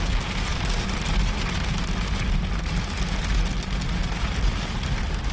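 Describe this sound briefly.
Heavy rain beating steadily on the roof and windscreen of a Toyota Land Cruiser 76 series, heard loud from inside the cab, over the low steady rumble of the moving vehicle.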